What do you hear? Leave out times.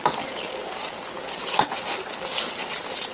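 Chickens clucking over a low, steady background, with three sharp knocks.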